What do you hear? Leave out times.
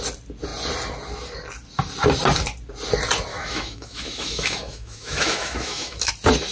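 Close mouth sounds of a person eating sushi: chewing and small wet clicks.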